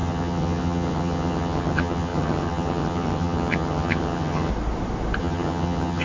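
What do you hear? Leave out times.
Steady low drone inside a car's cabin, with a few faint light clicks scattered through it.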